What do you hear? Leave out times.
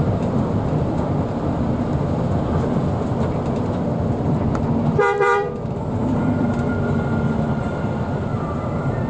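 Steady rumble of a moving vehicle.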